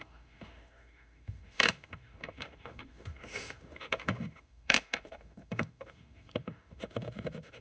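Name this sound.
knife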